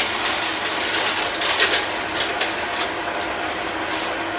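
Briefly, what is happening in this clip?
Pan of tomato sauce with crabs and prawns simmering on the hob: steady bubbling with irregular spatters and crackles, over a low steady hum.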